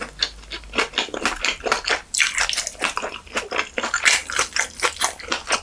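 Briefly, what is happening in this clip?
Close-miked wet chewing of kimchi sausage stew, with many quick, irregular mouth smacks and clicks throughout.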